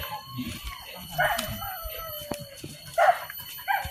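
Hunting dogs giving short yelps and barks about four times while working the undergrowth on a wild boar hunt, over a steady high-pitched drone.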